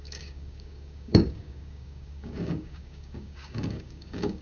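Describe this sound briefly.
Scattered knocks and clinks as a metal wire rope socket is worked down by hand over the spread wires of a cable end.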